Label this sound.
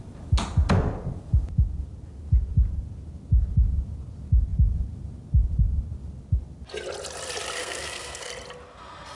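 toilet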